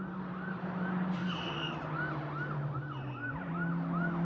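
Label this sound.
car siren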